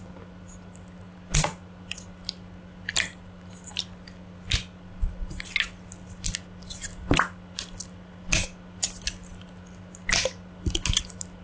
Playing with a milky slime
Playing with a milky/watery slime. Recorded with a Blue Yeti.